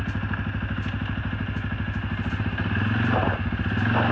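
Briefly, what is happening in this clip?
2015 CFMOTO CFORCE 500 ATV's single-cylinder engine idling with a steady, even pulse.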